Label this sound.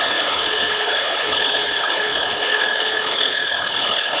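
drill wire brush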